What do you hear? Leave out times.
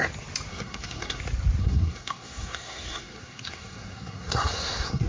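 Cooked snails being sucked out of their shells: short slurping sucks.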